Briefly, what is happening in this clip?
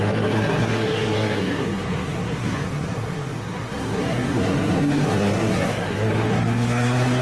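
Motor scooter engine running under way, its pitch rising and falling in several surges as it accelerates and eases off.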